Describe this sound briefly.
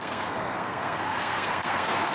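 Playing cards being dealt and laid down on a table one by one.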